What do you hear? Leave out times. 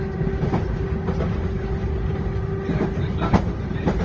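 Inside a Class 483 electric unit (former 1938 London Underground tube stock) on the move: the wheels click over rail joints in an irregular clickety-clack over a steady running rumble.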